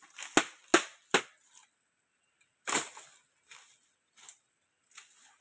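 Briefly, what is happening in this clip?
Machete chopping through bamboo and undergrowth: a string of sharp cracks and snaps at an uneven pace, with dry bamboo leaf litter and brush rustling between strikes.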